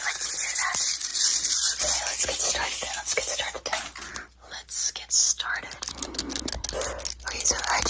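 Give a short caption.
Close-miked ASMR whispering with a dense, rapid run of small clicks and rustles from quick hand movements at the microphone.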